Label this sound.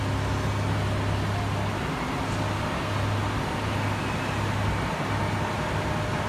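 construction machinery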